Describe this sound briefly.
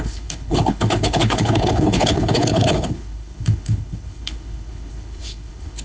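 A large coin scraping the coating off a scratch-off lottery ticket. There are a few single scrapes and taps.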